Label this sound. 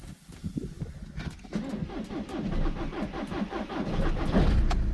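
car engine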